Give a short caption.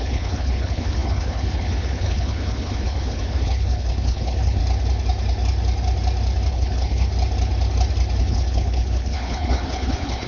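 Small diesel switcher locomotive idling with a steady low rumble.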